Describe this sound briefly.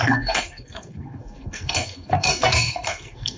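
Water sloshing, pouring and splashing as a metal tube is rinsed by hand in a plastic tub, with small knocks of metal against the tub.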